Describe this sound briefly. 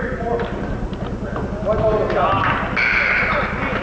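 Gymnasium sound of a basketball game in play.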